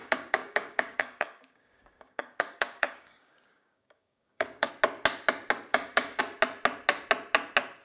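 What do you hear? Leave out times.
Chisel driven with quick taps into soft pine, chopping out the waste of a half-lap joint.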